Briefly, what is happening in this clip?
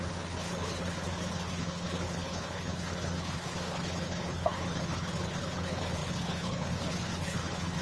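A steady low machine hum with a constant hiss, unchanging in level, with two faint clicks along the way.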